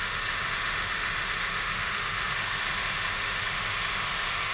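Proxxon PD 250/e mini lathe running steadily with the spindle turning, an even motor and drive whir with a constant hum, while the threading tool is touched off lightly on the work to set the starting depth.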